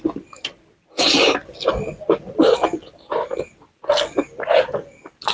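Close-miked eating sounds: chewing and short wet mouth clicks as a hand-scooped meal of rice and curry is eaten, with one louder, short breathy burst about a second in.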